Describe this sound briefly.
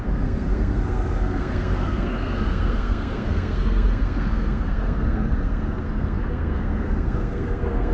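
Steady city road traffic: cars and other vehicles passing on a multi-lane street, a continuous low rumble with tyre noise.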